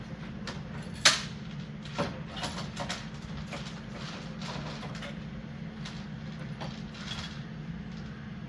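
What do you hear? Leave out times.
Steady low hum of a running machine.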